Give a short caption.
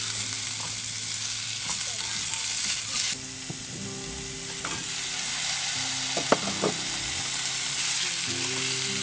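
Beef sizzling and frying in hot oil with onions in a cast-iron Dutch oven.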